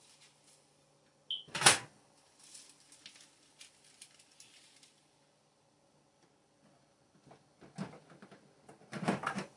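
Microwave oven door swung shut with a sharp bang about one and a half seconds in. Near the end come a few lighter knocks and clatters as spice jars are moved on the shelf above.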